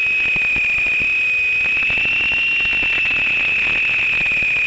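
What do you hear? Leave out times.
Lama coaxial RC helicopter in flight, heard through its onboard microphone: a loud, steady high-pitched motor whine that drifts slightly up and down in pitch, over a constant rushing hiss.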